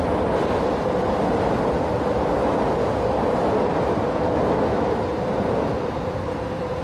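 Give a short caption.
Train passing.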